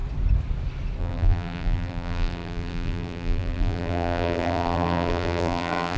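A 1400cc rallycross car's small four-cylinder engine running hard as it comes through the corner, growing louder as it closes in, its pitch wavering a little with the throttle, over a low rumble of wind on the microphone. The sound cuts off abruptly near the end.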